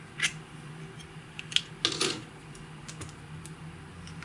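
Clear slime being worked by hand as makeup is mixed in, giving a few sharp clicks and crackles: one about half a second in, a quick cluster around two seconds in, then a few light ticks.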